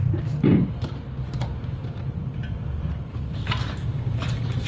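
Steps on wooden stairs: one heavy thud about half a second in, then faint light taps.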